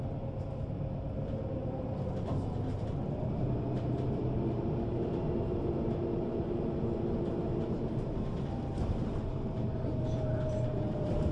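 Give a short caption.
Mercedes-Benz O 530 Citaro Facelift city bus driving in service, its diesel engine running under load. The engine note climbs and drops several times as the bus accelerates and changes gear.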